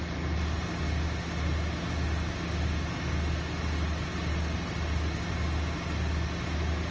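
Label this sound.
engine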